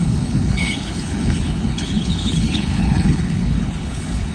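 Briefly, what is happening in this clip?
Street traffic: motorcycles and scooters passing close by on a wet road, with a steady low engine rumble.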